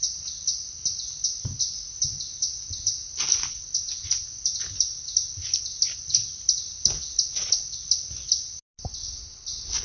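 High-pitched chirping in a steady rhythm, about two to three chirps a second, over a quiet woodland background; the sound cuts out briefly about eight and a half seconds in.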